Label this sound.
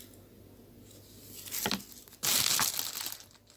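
plastic bag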